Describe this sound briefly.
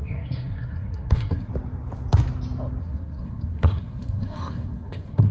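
Volleyball rally.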